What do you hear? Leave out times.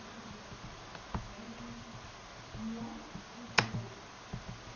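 A few sharp computer mouse clicks in a quiet room.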